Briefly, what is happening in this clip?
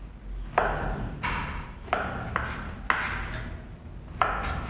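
Kitchen knife cutting a block of tempe on a wooden cutting board: about six separate cuts, each a sharp knock of the blade meeting the board.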